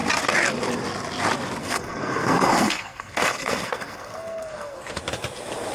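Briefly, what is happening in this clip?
Skateboard wheels rolling on pavement, broken repeatedly by sharp wooden clacks as the board is popped and lands.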